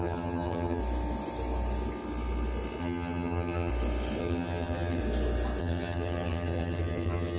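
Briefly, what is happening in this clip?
Air-driven aquarium sponge filters bubbling.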